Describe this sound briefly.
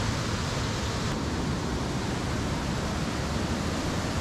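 Steady rushing of Faux Falls, a pump-fed artificial waterfall, cascading down bare sandstone, heard up close.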